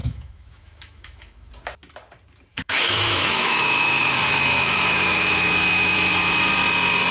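A corded jigsaw starts about two and a half seconds in and runs steadily with a high whine as it cuts through birch plywood, roughing out a curved cut-out in a panel. Before it starts there are a few light knocks as the saw is handled.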